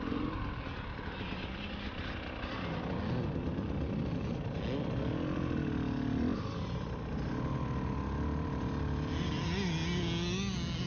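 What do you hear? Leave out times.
Two-stroke KTM 300 TPI dirt-bike engine, heard from on the bike, revving up and dropping off again and again as it is ridden.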